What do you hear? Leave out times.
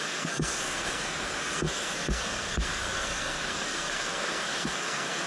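Steady rush of flowing stream water.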